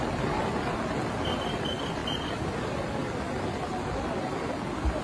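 Fast-flowing floodwater rushing and churning across a road, a loud, steady rush of water.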